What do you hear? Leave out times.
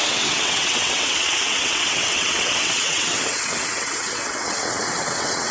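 Loud, steady rush of muddy floodwater pouring along a path and across a road in heavy rain, spilling out of a roadside drain too small to take the flow.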